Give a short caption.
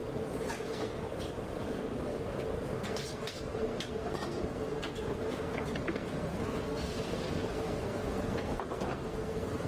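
Egg batter sizzling in a hot wok over a gas burner, with repeated scrapes and clinks of a metal ladle and tongs against the wok, over a steady hum.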